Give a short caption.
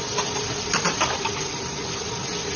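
Sliced onions and green chillies sizzling in hot oil in a metal pan, a steady hiss, with a few knocks and scrapes of a wooden spatula against the pan.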